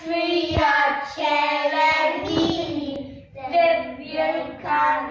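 A group of young children singing together in phrases of held notes, with a single short knock about half a second in.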